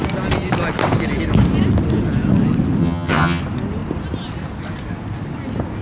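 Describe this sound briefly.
Several sharp, isolated cracks and knocks of a cricket ball in a practice net, including leather ball on bat, over a low background rumble.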